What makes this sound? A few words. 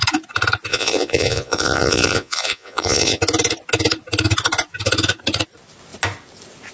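screwdriver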